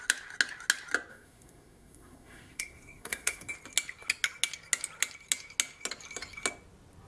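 A metal teaspoon stirring a drink in a ceramic mug, clinking against the sides a few times a second, each clink ringing the mug. It pauses for about a second and a half, then stirs in a second mug that rings at a higher pitch, stopping near the end.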